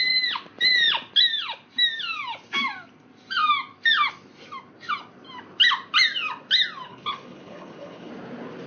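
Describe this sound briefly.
A rough collie puppy yapping.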